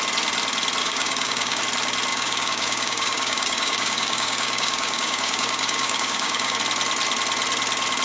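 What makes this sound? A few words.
sewing machine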